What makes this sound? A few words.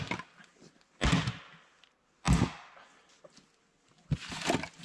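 axe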